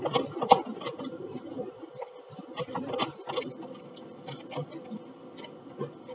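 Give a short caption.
Hands working on the fittings on top of a lead-acid battery: scattered light clicks and taps with some rubbing, at irregular intervals.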